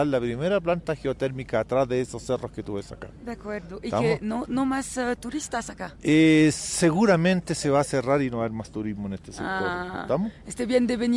Geysers, with explanantions from a guid
Antofagasta Region, Chile, 20 December, 08:13